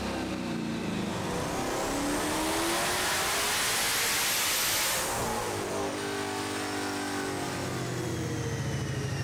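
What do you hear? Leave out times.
The twin-turbocharged 5.2-litre Predator V8 of a 2020 Shelby GT500 revving hard on a chassis dyno at higher boost, in several full-throttle pulls. Its pitch climbs each time with a thin high whine rising alongside.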